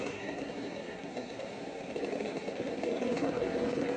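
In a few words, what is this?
dirt bike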